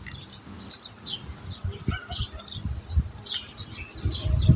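Small birds chirping repeatedly, faint and high, with a few soft low thumps.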